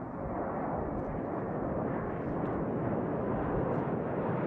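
B-1B Lancer bomber flying overhead, its four General Electric F101 turbofan engines making a steady jet noise that grows slowly louder.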